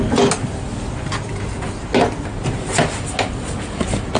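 Hard plastic knocks and clicks as a countertop blender's jar is seated on its motor base and its lid is pressed on. The loudest knock comes about half a second in, followed by a handful of lighter clicks.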